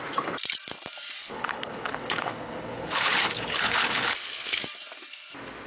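Irregular bursts of crinkling, crackling noise with sharp clicks. The sound cuts out briefly twice, around a second in and again near the end.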